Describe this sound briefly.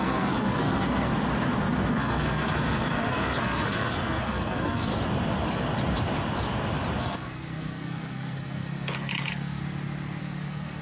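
Steady high-pitched insect trill running throughout.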